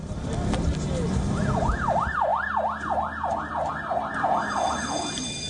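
Emergency vehicle siren sounding a fast up-and-down yelp, about two and a half sweeps a second, starting about one and a half seconds in and stopping shortly before the end, over a noisy street background.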